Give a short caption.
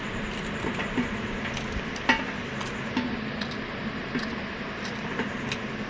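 Knife slicing okra pods held in the hand over a steel plate: scattered small clicks and taps as the blade cuts through and slices drop onto the plate, over a steady hiss.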